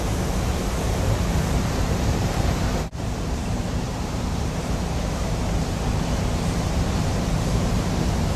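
Wind blowing over a camcorder microphone on a cruise ship's open top deck: a steady rushing rumble, broken by a brief gap about three seconds in, and cut off just before the end.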